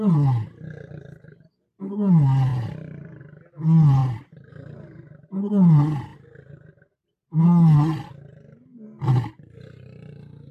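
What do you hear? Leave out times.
Male lion roaring.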